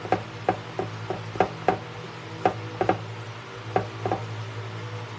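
A pen tip tapping on a painted silver tray while doodling: about a dozen light, irregular clicks, over a steady low hum.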